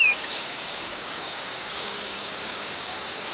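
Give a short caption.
Tropical forest insects droning steadily at a high pitch.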